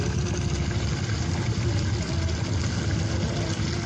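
Wind buffeting the microphone: a steady, ragged rumble with hiss and a faint steady hum underneath. It cuts off abruptly near the end.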